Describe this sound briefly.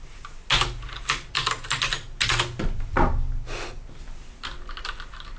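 Typing on a computer keyboard: irregular single keystrokes.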